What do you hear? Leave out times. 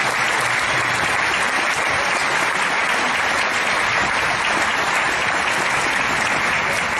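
Audience applauding at length.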